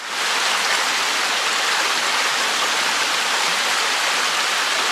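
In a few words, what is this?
stream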